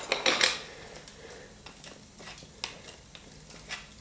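A thin metal tool prodding and scraping at freshly poured bronze in a sand mould: light metallic clicks and scrapes, a quick cluster near the start, then a few single ticks spread out.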